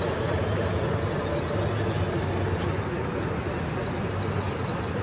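Radio-controlled construction models' electric motors running, a steady drone with a faint high whine.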